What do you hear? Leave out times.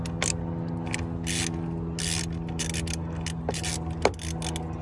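Scattered clicks and rattles of a thermostat housing and rubber coolant hose being worked loose by hand in an engine bay.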